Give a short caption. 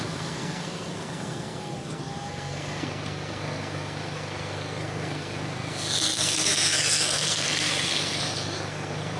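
Car cabin noise while driving on a wet road: a steady low drone.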